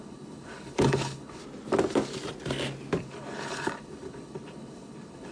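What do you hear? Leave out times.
Cardboard toy box being handled and turned over in the hand.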